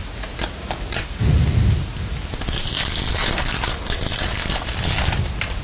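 Foil wrapper of a 2018 Topps Chrome trading-card pack being torn open and crinkled, a few quick rips about two and a half seconds in, after some light clicks of cards being handled.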